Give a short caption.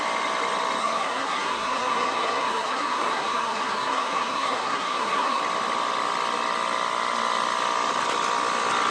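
2016 Carrier 25HCE4 heat pump outdoor unit running, its condenser fan spinning: a steady whirring hum with several steady tones.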